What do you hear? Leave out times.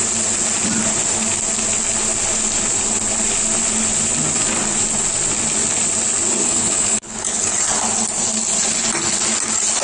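Okra and onion masala sizzling in mustard oil in a steel kadhai on a low flame, with a spatula stirring and scraping through it; the dish is nearly cooked through.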